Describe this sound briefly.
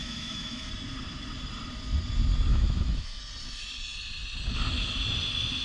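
Zipline trolley pulleys running along the steel cable with a continuous whirring hiss that swells and fades, and a faint whine rising slowly in pitch. Heavy wind buffets the microphone in gusts.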